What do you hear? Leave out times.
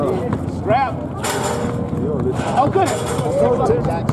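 Several players' voices shouting and calling out across an outdoor basketball court during play, with occasional short knocks.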